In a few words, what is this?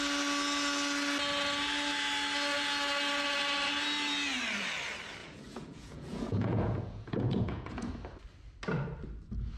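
multi-tool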